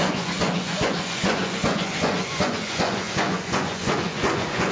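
Steam locomotive working a train, its exhaust chuffing in an even rhythm of about four beats a second over a steady hiss of steam.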